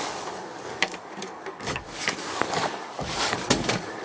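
Scattered clicks and clunks of the truck's cab controls being handled over a steady hiss, with the engine not yet running.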